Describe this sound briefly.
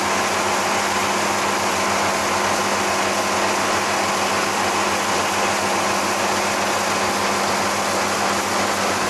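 Yanmar AE447 combine harvester's diesel engine running under load as the machine cuts standing grain.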